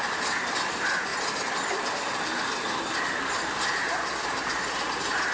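Heavy diesel construction machinery running, a backhoe loader moving in front of a working crane: a steady engine din with scattered clicks and clanks.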